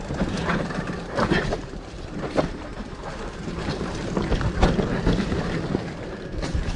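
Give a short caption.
Mountain bike ridden fast down a rough dirt trail: a steady rumble of tyres over dirt and rocks, with frequent knocks and rattles from the bike over bumps.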